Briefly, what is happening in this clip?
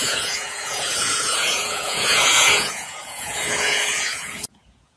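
Electric heat gun switched on, its fan motor spinning up to a steady blowing hiss.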